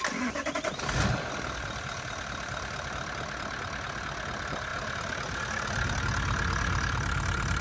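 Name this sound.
diesel engine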